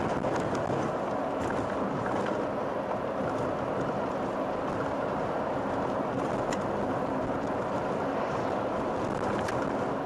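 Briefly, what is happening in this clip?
Steady road and engine noise heard inside a moving car.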